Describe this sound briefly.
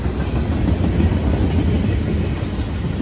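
Hopper and tank cars of a freight train rolling past: a steady rumble of steel wheels on the rails with clickety-clack over the joints, swelling and easing a little as the cars go by.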